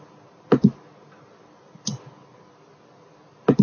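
Computer keyboard keys clicking as code is typed: a pair of keystrokes about a second in, a faint one near two seconds and a quick run of several near the end, with silence between.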